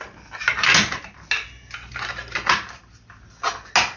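A handful of sharp clicks and knocks, the loudest about a second in, as cables are pushed in and the cable clips are worked on the arm of a swing-arm TV wall bracket.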